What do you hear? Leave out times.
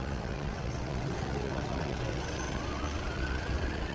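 Busy city street noise.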